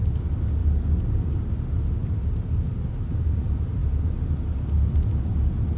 The stove in the fishing hut, White Sea, Russia - The stove in the fishing hut
The stove in the fishing hut.
Звук печи в рыбацкой избе, на улице шторм.